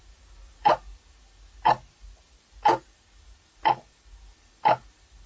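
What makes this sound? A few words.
clock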